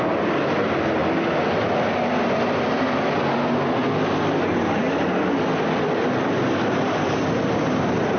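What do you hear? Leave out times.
A field of WISSOTA Midwest Modified dirt-track race cars at racing speed, their V8 engines loud and continuous as the pack circles the track.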